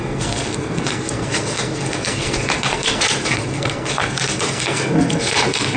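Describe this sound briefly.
Bubble wrap and tape crinkling and crackling as a package is unwrapped by hand.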